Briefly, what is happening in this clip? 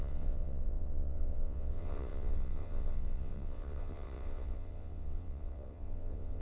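Engine and road rumble inside a moving car's cabin, heard steadily, with some speech mixed in underneath.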